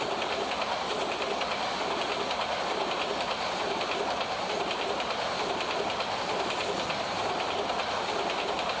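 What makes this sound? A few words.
train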